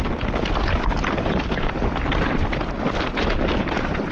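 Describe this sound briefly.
Mountain bike ridden fast down a rough trail: a constant, irregular clatter of tyres and bike hitting the ground, with a steady low rumble of wind on the microphone.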